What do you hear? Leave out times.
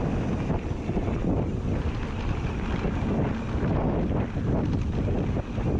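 Wind buffeting the camera microphone over the steady rumble of an electric mountain bike rolling fast down a dusty dirt trail.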